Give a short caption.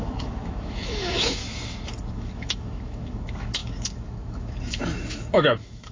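Steady low hum inside a car cabin, the engine or ventilation running, under the sounds of someone eating. A paper burger wrapper is handled, with a few short sharp crinkles.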